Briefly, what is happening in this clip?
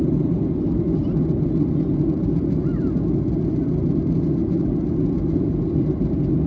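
Steady low rumble of a jet airliner cabin in flight: engine and airflow noise heard from a window seat.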